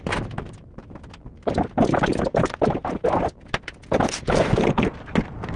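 Handling noises: irregular knocks, thunks and rustles as a computer monitor and cables are set down and moved about on a table, with footsteps.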